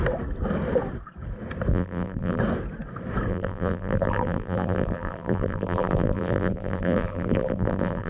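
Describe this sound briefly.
Muffled water sloshing and bubbling heard by a camera held underwater, with many small knocks and bumps against its case.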